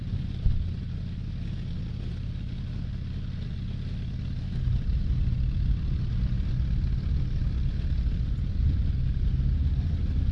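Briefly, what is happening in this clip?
Motorcycle and vehicle engines idling and rumbling in slow-moving traffic.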